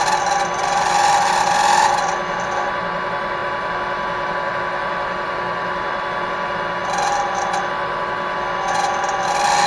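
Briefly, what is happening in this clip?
Metal lathe running while the tool is fed by hand to cut a short taper.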